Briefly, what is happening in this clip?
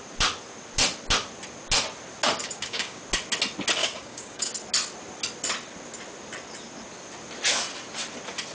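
Hand-tool clicks and taps from air-conditioner installation work at a window frame, scattered and irregular.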